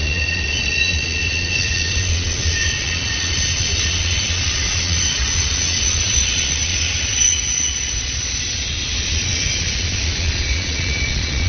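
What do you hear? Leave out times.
Double-stack intermodal container train rolling past with a steady low rumble.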